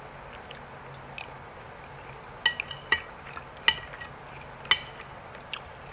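Metal spoon clinking against a bowl as food is scooped: four sharp clinks, each ringing briefly, starting a little before halfway through.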